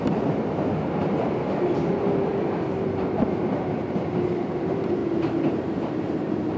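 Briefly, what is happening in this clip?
Toyama Chiho Railway 17480 series (ex-Tokyu 8590) electric train running, heard from aboard: a steady rumble with wheels clicking over rail joints.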